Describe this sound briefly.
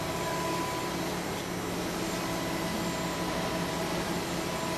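Fryer 5X-120 five-axis CNC machining center running, a steady whirring hiss with faint steady tones.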